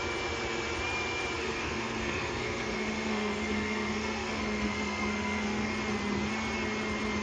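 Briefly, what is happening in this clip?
Countertop blender motor running hard, pureeing frozen fruit with yogurt.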